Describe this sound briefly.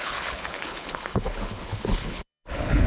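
Wind buffeting a helmet-camera microphone as a mountain bike rides fast down a dirt trail, a loud, heavy low rumble mixed with the rush of the tyres over the ground.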